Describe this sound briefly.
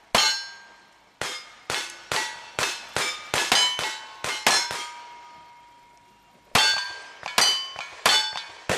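A long string of gunshots fired in quick succession at steel targets.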